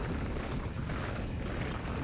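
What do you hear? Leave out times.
Wind buffeting an action camera's microphone during a fast mountain-bike descent, over tyre noise and scattered knocks and rattles from the bike on rough ground.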